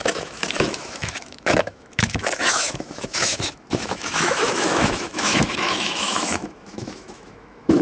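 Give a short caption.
Cardboard shipping carton being opened: packing tape slit and ripped.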